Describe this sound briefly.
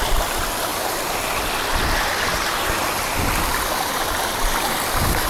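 Steady rush of running water from a hill-stream waterfall, an even hiss with occasional low thumps underneath.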